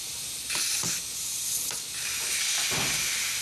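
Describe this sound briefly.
Air-powered valve spring compressor working on a Pontiac 455 cylinder head: a steady hiss of compressed air, with short rushes of air as the tool compresses and releases a valve spring. Sharp metal clicks as the spring retainer and keepers seat.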